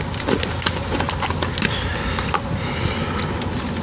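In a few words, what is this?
cutlery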